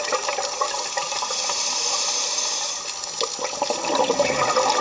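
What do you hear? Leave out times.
Scuba diver breathing through a regulator, heard underwater.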